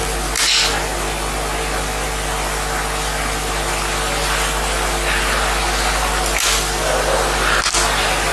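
Three short, sharp clicks spaced several seconds apart, over a steady electrical hum of room noise.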